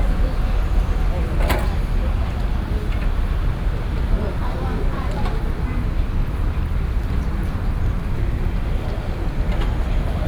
Lotus Pond, Zuoying District - Sound from water-skiing facilities
Sound from water-skiing facilities, Traffic Sound, The weather is very hot